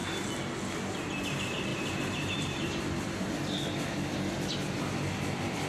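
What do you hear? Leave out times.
Birds chirping.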